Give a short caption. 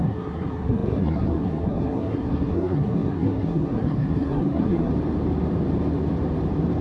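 Jet airliner cabin noise at cruise: a steady, deep rush of engine and airflow sound heard from inside the cabin.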